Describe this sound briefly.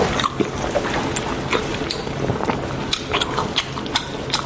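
Close-up eating sounds: a person chewing and biting braised lamb's head meat in garlic sauce, with wet clicks and crackles as the meat is torn off the head by gloved hands.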